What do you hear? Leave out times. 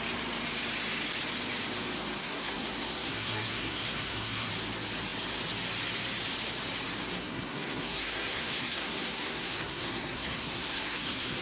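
EP ESF30 concrete reclaimer (sand and gravel separator) running steadily: a continuous rushing, hissing machine noise as washed gravel spills from its stone outlet.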